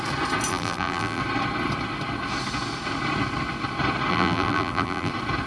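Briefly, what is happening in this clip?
A car engine running steadily, heard from inside the car, with indistinct voices and a few small clicks over it.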